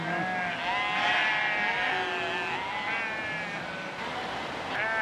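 A flock of sheep bleating, many calls overlapping, busiest about a second in and again near the end.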